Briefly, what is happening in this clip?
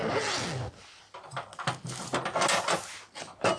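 Stainless steel camp wood stove and its pipe sections being handled and unpacked: a string of short, irregular metal clinks, clatters and scrapes.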